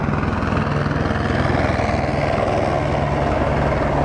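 Helicopter flying past with a steady rotor chop and engine drone, growing a little louder toward the middle as it comes nearer.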